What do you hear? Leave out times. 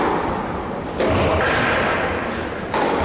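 Tennis rally.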